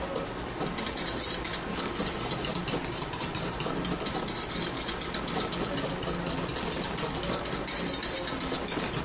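Metal wire whisk beating rapidly against the sides and bottom of a stainless steel bowl: a fast, steady run of scraping, clinking strokes. The bowl holds an egg custard thickening over simmering water.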